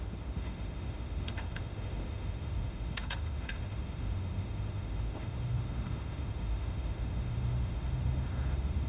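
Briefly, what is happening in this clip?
Handling noises from a Victor wooden rat trap and a squeeze bottle of gel attractant.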